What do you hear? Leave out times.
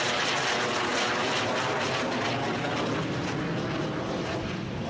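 FTC-2000 Shanying jet trainer's single turbojet engine, loud and continuous as the jet flies overhead and away.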